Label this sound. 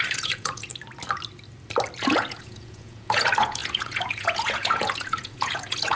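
water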